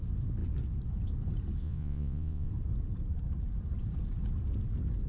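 Steady low rumble of wind and sea around a boat offshore, with no distinct knocks or voices.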